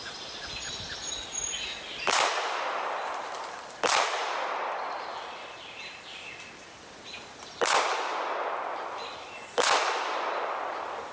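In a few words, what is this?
pistol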